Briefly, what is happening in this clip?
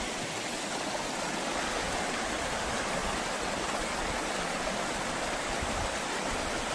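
Shallow stream flowing over a rocky bed, water rushing and splashing through small spills between the stones in a steady, even noise.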